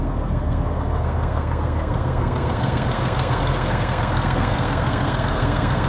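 1988 Mack DM690S water truck's turbocharged diesel engine idling steadily, heard up close at the open engine bay.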